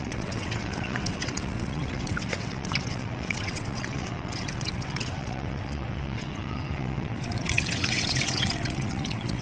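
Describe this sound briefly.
Hands working soaked tamarind in water in a steel bowl, the liquid dribbling and dripping.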